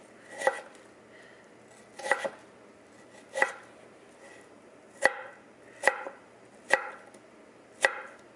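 Kitchen knife chopping peeled potatoes on a wooden cutting board: seven separate knocks of the blade going through the potato onto the board, slow at first and coming closer together in the second half.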